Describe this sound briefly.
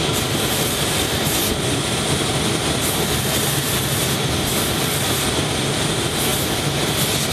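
Steady, loud running noise of garment-factory machinery.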